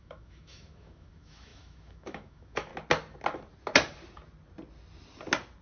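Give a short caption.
Plastic shape blocks pushed through the shape-sorter holes of a Fisher-Price Laugh & Learn Stride-to-Ride Puppy, knocking and clattering inside its hollow plastic body: a run of irregular clicks and knocks.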